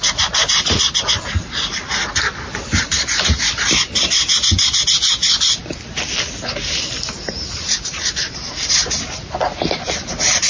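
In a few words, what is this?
marker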